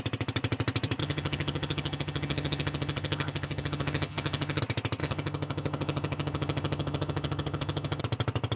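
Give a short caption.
Small motorboat's engine running steadily under way, a fast, even chugging with no change in speed.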